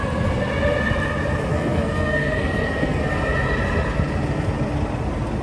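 Noise of a street rally on the next street: long, drawn-out pitched tones over a steady low rumble of city traffic.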